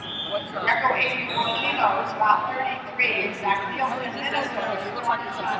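People talking, several voices overlapping and indistinct.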